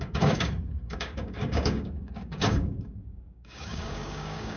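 Metal clinks and knocks of a socket and bolt being handled and fitted, then, about three and a half seconds in, a cordless ratchet runs steadily, driving down a body-mount lock nut.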